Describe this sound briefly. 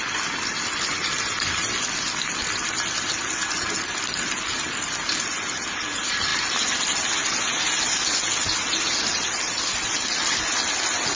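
Marinated fish pieces sizzling as they shallow-fry in a little hot oil in a kadai.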